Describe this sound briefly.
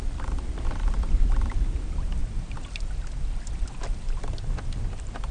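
Wind buffeting the microphone with a steady low rumble, over water lapping against a kayak hull, with a few faint clicks.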